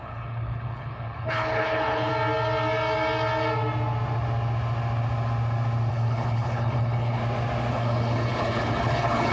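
GE WDG-4G (ES43ACmi) diesel-electric freight locomotive approaching with its 12-cylinder turbocharged GEVO engine running in a steady low drone. About one and a half seconds in, its multi-tone air horn sounds one long chord of a little over two seconds. The engine grows louder near the end as the locomotive draws close.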